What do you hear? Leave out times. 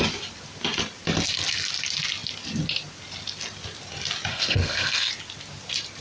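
Hands rolling and pressing a raw boneless leg of lamb on a countertop: soft wet squishes of the meat with a few sharper knocks.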